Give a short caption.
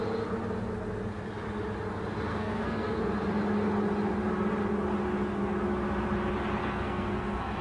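Steady engine hum from a motor vehicle, a low drone with a faint sliding tone.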